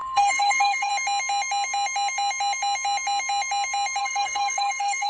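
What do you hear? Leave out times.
Midland NOAA weather alert radio sounding a warning alarm for a severe thunderstorm warning: a steady single tone.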